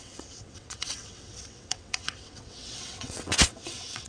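Small plastic number pieces handled and set down on a flat surface: scattered light clicks and taps, the sharpest one about three and a half seconds in.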